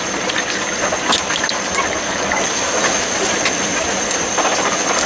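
Hot oil sizzling steadily around an egg batter fritter deep-frying in a karahi over low-to-medium heat, with scattered small crackles and a few sharper clicks about a second in.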